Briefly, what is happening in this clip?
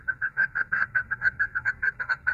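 Chukar partridge calling.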